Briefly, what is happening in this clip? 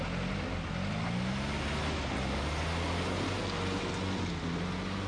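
Off-road 4x4 engines running and being revved, rising and falling in pitch several times, as the trucks drive through a river, with water splashing and rushing around the wheels.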